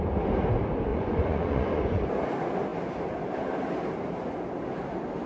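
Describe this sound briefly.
New York City subway B train (R68-series cars) running into the station past the platform: a loud, steady rumble and clatter of steel wheels on the rails.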